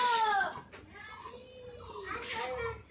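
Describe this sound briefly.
A cat meowing: three drawn-out meows that rise and fall in pitch.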